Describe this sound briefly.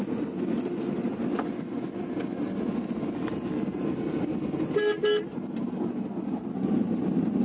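A Tata Nano's rear-mounted two-cylinder engine and road noise, heard from inside the cabin while driving, as a steady low rumble.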